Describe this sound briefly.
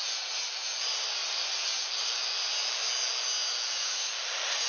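Grinder grinding weld beads off the face of a thick steel plate.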